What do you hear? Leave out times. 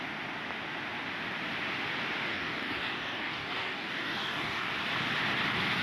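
Sea surf breaking and washing over a shore of black volcanic rocks.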